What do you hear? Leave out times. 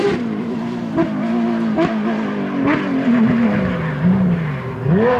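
Porsche 997 GT3 rally car's flat-six engine revving hard as the car comes on at speed.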